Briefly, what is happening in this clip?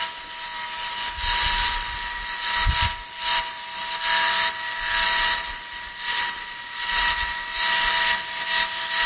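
Band saw running with a steady motor whine while its blade cuts a thin sheet along a traced line. The cutting noise swells and eases as the piece is fed and turned.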